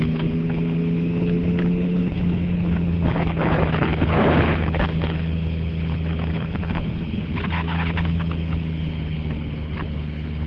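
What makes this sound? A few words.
motorcycle engine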